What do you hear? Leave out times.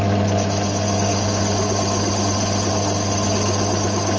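Myford ML7 lathe running at 500 rpm with a 50 mm boring head and insert boring bar taking a 40 thou cut in a mild steel bore.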